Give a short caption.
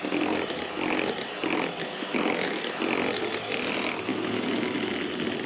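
Electric hand mixer running, its twin beaters whipping a thick cream mousse in a glass bowl, the sound rising and falling in a pulsing way as the beaters are moved through the mixture.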